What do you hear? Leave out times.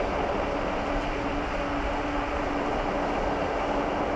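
Wind rushing over the microphone as the Engwe Engine Pro e-bike rolls downhill at about 16 mph, with a steady hum from the bike underneath.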